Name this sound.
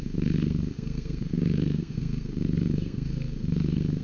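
cat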